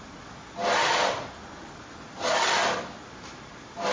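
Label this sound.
motorized carriage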